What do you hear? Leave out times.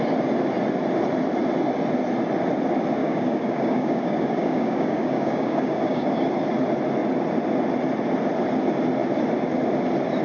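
Steady airliner cabin noise in flight: an even rush of airflow and engine noise heard from inside the cabin, with no change in level.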